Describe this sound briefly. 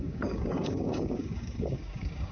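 An engine running with a steady low rumble, with several sharp metallic knocks and men's voices mixed in.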